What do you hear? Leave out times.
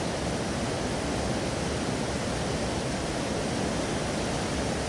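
Sea water churning and rushing in the wash at the stern of a 17,400-ton car ferry.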